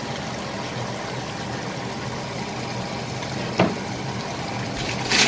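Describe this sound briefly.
Chicken adobo simmering in a frying pan beside a pot of soup water heating on the stovetop: a steady, even hiss of cooking.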